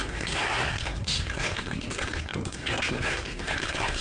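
Inflated latex 260 modelling balloon being twisted and squeezed by hand: irregular short rubbing and rustling of the rubber under the fingers.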